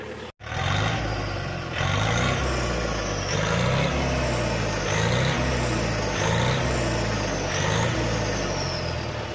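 Yanmar 1160 turbo tractor's diesel engine with its straight exhaust, revved in five short throttle blips about a second and a half apart, a high whine falling away after each, then settling back toward idle near the end.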